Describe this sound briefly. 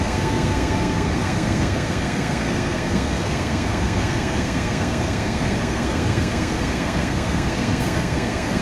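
Steady interior noise of a commuter train running at speed, heard from inside a passenger coach: an even, low rumble of wheels on the track with a constant hiss.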